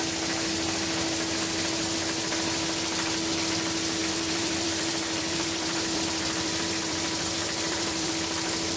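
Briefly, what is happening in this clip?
Jeepine rotary bottle-cap compression moulding machine running: a steady hum under a constant hiss, with no change throughout.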